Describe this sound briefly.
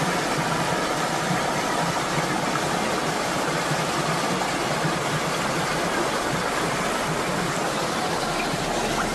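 Clear mountain stream running and trickling over rocks: a steady rush of water.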